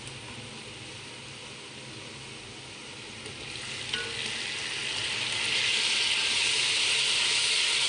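Onions frying in oil in a metal pot, sizzling quietly while a wooden spoon stirs them. About three and a half seconds in, chopped tomatoes tip into the hot oil with a light clink on the pot, and the sizzle grows much louder and stays loud as they are stirred.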